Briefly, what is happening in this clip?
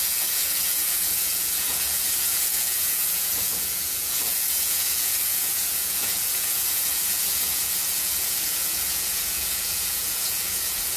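Seasoning of onions, bell peppers and tomatoes sizzling as it sautés in a pot.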